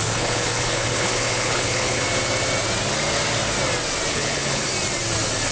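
1992 Cadillac 4.9-litre V8 running at raised revs with the throttle held open by hand. The revs rise just after the start and hold, dip and pick back up about halfway through, then hold again. The engine has a miss on cylinder 6, whose injector is not getting a firing signal from the engine computer; replacing the ECM later cured it.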